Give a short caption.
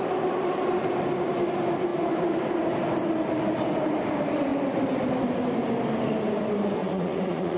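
Metro train pulling into an underground station and braking to a stop, its rumble joined by a whine that falls steadily in pitch as it slows.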